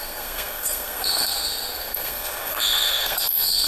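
Basketball being dribbled on a gym's hardwood floor, with several short, high-pitched sneaker squeaks as the two players move.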